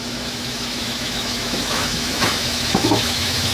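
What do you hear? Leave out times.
Residual oil in a carbon-steel wok beginning to sizzle.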